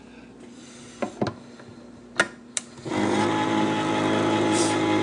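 Electric can opener: a few sharp clicks and knocks as the metal can is set against the cutter and the lever pressed down, then about three seconds in the motor starts with a steady whir, turning the can as it cuts the lid.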